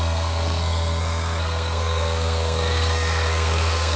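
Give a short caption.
Seat Ibiza 1.2 TSI four-cylinder turbo petrol engine running at idle.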